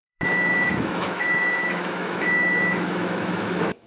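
LG microwave oven running with a steady fan hum, over which it gives three short high beeps about a second apart as its countdown timer runs out, signalling the end of the cake's baking cycle.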